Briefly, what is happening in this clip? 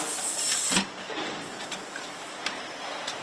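Pneumatic assembly machinery.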